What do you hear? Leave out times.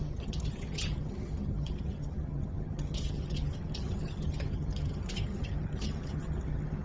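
Hands crumbling a wet block of dirt-and-cement mix into shallow water in a metal basin: gritty crumbs trickling and dripping into the water, with squishing of the wet mud.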